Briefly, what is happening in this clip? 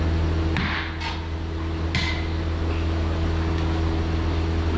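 A metal ladle clinking and scraping against a large steel cooking pot and serving dishes as rice is dished out, with several sharp clinks. A steady low mechanical hum runs underneath.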